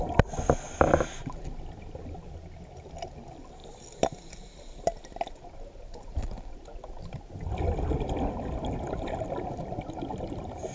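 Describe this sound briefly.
Scuba diver breathing through a regulator underwater: a short hiss on each inhale and a longer rush of bubbles on each exhale, repeating over several breaths.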